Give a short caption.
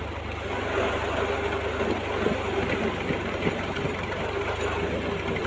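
Kubota M5000 tractor's diesel engine running steadily, driving a PTO auger that bores a planting hole into soil.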